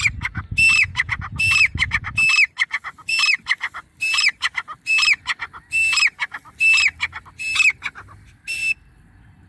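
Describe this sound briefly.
Grey francolin calling.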